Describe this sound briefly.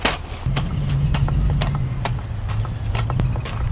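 Long-handled garden hoe striking and scraping through soil, chopping out weeds in a vegetable bed: irregular soft chops and scrapes.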